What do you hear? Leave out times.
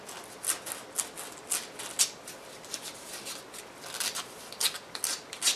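Sandpaper being rubbed by hand over a small 3D-printed plastic ring: quick back-and-forth scraping strokes in runs.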